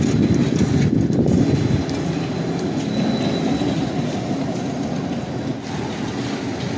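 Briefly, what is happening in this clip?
Traffic on a city street.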